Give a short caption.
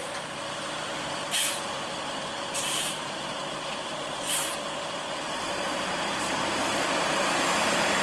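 Air brakes on a heavy vehicle hissing in a string of short bursts over steady engine and road noise.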